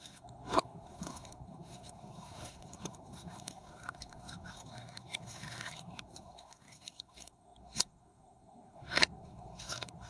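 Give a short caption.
Glossy slime being stretched, squeezed out of a plastic jar and pressed by hand: wet crackling and sticky clicks, with several sharp louder pops.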